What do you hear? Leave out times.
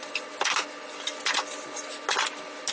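Cardboard box and packing being handled while parts are unpacked: irregular knocks, taps and scrapes of cardboard and a thin wooden board.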